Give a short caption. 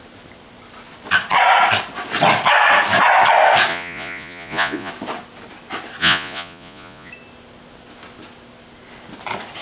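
Corgi barking: single sharp barks and quick flurries of several, with quieter gaps between, excited play barking at a flashlight beam.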